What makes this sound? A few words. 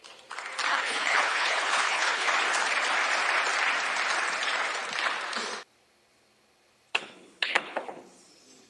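applause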